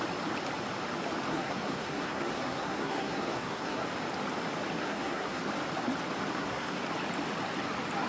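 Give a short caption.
Shallow stream flowing over rocks: a steady, even rush of water. A faint steady high tone sits above it.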